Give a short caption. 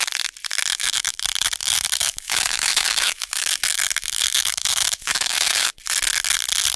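Tan hook-and-loop (Velcro) tape, a hook roll and a loop roll worked against each other, the hooks catching and ripping free of the loops in a crisp, continuous crackle.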